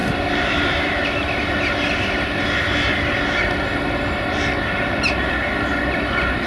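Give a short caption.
Railway locomotive running steadily, a constant machine hum with several steady tones.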